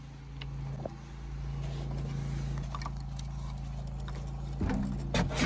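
Metal click of a Cubic Mini Grizzly wood stove's door being opened, then wood starter and kindling pieces knocking and scraping in the firebox as they are laid in, over a steady low hum.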